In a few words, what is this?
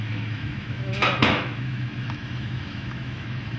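sending unit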